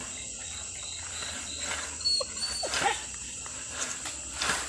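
Night insects chirring steadily, with a few brief whining calls from an animal about two to three seconds in.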